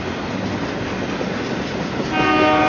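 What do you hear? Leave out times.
BNSF intermodal freight train rolling past.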